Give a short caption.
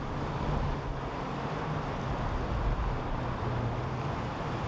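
A powerboat's engines rumbling low under the rush of water and waves, with wind buffeting the microphone.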